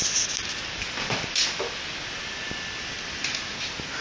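A single sharp click about half a second in, with soft rustling and scraping from handling before and after it.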